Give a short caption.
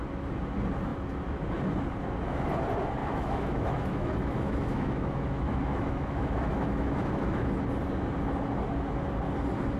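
Running noise inside a JR East E231-0 series electric commuter train car: a steady rumble of wheels on rail with a steady electric hum.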